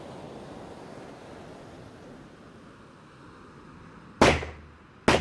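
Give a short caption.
Sea waves and wind running as a steady wash.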